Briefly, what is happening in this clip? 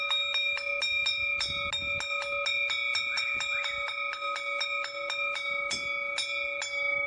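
School bell.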